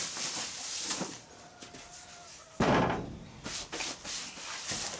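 Tree-limb roost poles scraping and knocking against the wooden walls of a chicken coop as they are leaned into place, with one loud knock about two and a half seconds in.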